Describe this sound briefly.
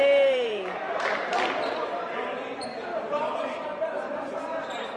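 Basketball game sounds in a gym: a ball dribbling on the hardwood floor and sneakers squeaking, with players and bench shouting.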